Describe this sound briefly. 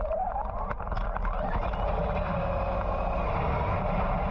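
Traxxas XRT RC monster truck driving fast over grass, heard through its onboard camera: the electric motor whines and rises in pitch several times as the throttle is opened, over heavy wind and tyre rumble.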